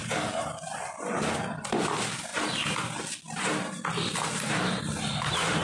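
Dry cement powder and lumps being crumbled, squeezed and poured by hand in a basin: a continuous gritty crunching and hissing pour, with a sharp knock about one and a half seconds in.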